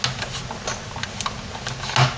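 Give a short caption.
Irregular plastic clicks, taps and light scraping as a flat metal pry tool works along the seam of a PlayStation 4 power supply's plastic case to release its clips, with a dozen or so louder sharp clicks scattered through.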